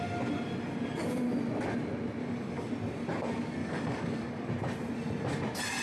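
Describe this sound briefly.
Shri Shakti Express passenger train rolling slowly through the station yard, heard from aboard.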